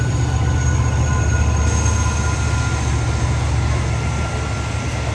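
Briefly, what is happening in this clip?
QSY-class diesel locomotive 5212 of the State Railway of Thailand runs past hauling a passenger train.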